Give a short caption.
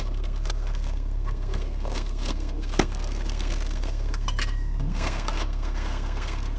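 A plastic bag rustling, with scattered clicks of small objects and cable being handled as hands rummage through it, over a steady low rumble.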